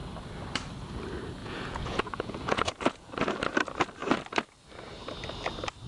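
Rustling and handling noise as the camera moves through long dry grass, with a run of sharp clicks and snaps between about two and four seconds in.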